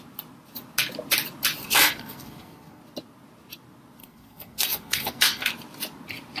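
A scattering of sharp clicks and taps in two clusters, the loudest about one and a half seconds in, over a low hiss.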